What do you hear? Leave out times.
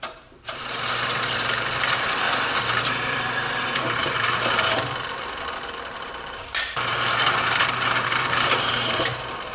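Drill press motor running steadily, with a few light taps before it starts.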